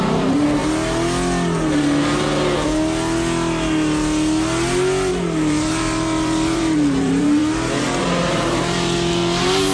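A Ford Mustang's engine revving high through a burnout, its pitch rising and falling again and again as the throttle is worked.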